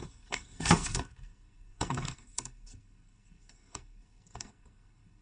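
Stiff Pertinax calibration-chart boards clacking against each other and the wooden case as they are handled: a handful of sharp clacks, the loudest at the start and about a second in, then fainter ones spaced out.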